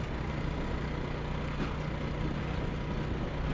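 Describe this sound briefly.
Small motorcycle engine running steadily while riding, with a rushing haze of wind and road noise over a low, even hum.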